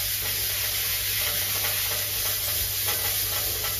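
Scotch-Brite abrasive pad rubbed by hand back and forth over the bare steel of a classic Mini front wing, a steady scratchy hiss that stops near the end. This is the final finishing pass over the repaired panel.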